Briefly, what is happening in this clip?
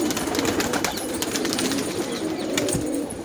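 A flock of domestic pigeons cooing together, many overlapping coos blending into one continuous low sound. Short clicks and taps are scattered through it.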